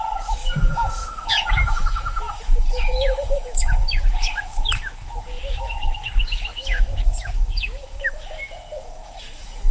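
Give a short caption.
Wild birds calling and chirping over one another: many short chirps, a few quick trills and repeated mid-pitched calls, over a faint low rumble.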